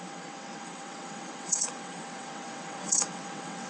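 Two computer mouse-button clicks, each a quick double tick of press and release, about a second and a half apart, from a Logitech B175 wireless mouse placing line points in a CAD sketch.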